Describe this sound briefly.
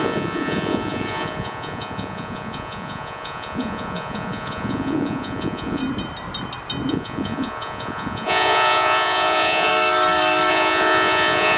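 Diesel locomotive horn of the lead unit, a CN GP38-2W, sounding for the grade crossing as it approaches. There are three blasts.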